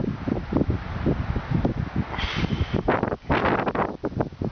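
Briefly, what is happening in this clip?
Wind buffeting the microphone in loud, uneven gusts.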